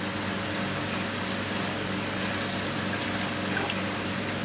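Battered courgette flowers frying in a deep fryer, the hot oil giving a steady hiss over a low, even hum. This is their second dip in the oil to make them really crisp.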